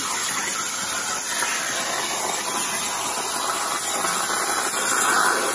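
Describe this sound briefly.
Hypertherm 65XP plasma torch on a CNC table cutting sheet steel: the arc gives a steady, loud hiss with a high, thin edge to it.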